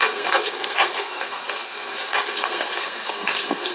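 A hand mixing mashed boiled potato and shredded chicken with spices in a bowl: faint, irregular soft clicks and squishes.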